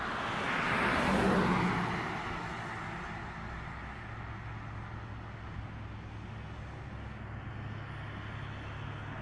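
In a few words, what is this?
fire truck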